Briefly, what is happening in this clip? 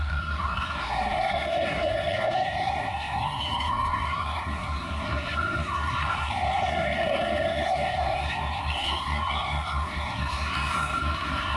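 A wailing siren.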